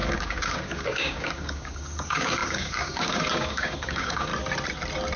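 Plastic toy fruits and vegetables clicking and knocking against one another and against a plastic tub as a child rummages through them, in irregular separate clicks.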